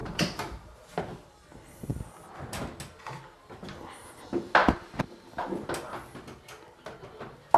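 Irregular wooden knocks and bumps as a wooden window-casing unit is carried up a stairwell past an aluminium stepladder, along with footsteps on the stairs. The loudest knocks come about five seconds in and just before the end.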